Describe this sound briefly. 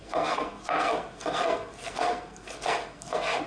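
Kitchen knife dicing a tomato on a wooden cutting board.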